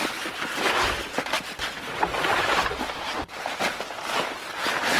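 Nylon fabric rustling and swishing as a sleeping bag is stuffed down into a backpack and the pack is shaken and pulled upright, with a steady crackle of handling throughout.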